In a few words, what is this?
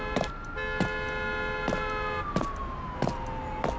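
footsteps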